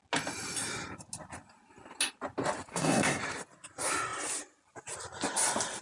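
Gloved hands pressing and working a plastic windshield cowl panel on a 2022 Ford Maverick: irregular rubbing and scraping of plastic, with a sharp click about two seconds in.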